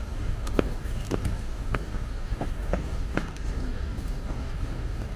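Footsteps climbing stone steps: a crisp step roughly twice a second, over a steady low rumble.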